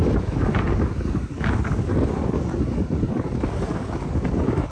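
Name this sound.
car wind noise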